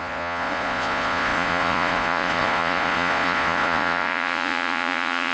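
A field of two-stroke snocross racing snowmobiles running at the start line. About three and a half seconds in, their engines rev up together, louder and rising in pitch, then hold at a high steady pitch as the start approaches.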